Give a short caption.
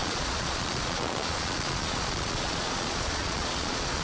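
Turbine-powered RC jet in flight, heard from a camera mounted on the airframe: a loud, steady rush of turbine and airflow noise.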